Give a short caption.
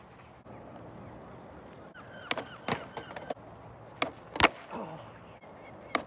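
Skateboard popping, flipping and landing on rough asphalt, over and over as kickflips are tried.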